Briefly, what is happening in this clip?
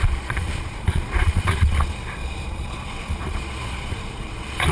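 Rigid inflatable boat running fast over choppy sea, heard through a GoPro's waterproof housing: a muffled, heavy rumble of wind, water and motor, broken by clusters of sharp knocks and thuds as the boat bounces over the waves.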